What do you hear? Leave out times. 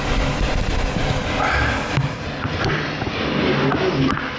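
Low rumbling handling noise from a hand-held phone camera.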